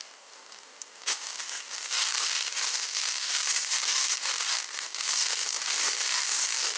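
Thin black tissue-paper wrapping crinkling and rustling as hands unfold it, starting about one and a half seconds in and continuing without a break. One sharp tick about a second in.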